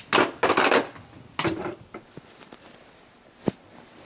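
Rustling of long hair and a satin robe as hands sweep and pull sections of hair apart: a few loud brushing sweeps in the first two seconds, then a single sharp click near the end.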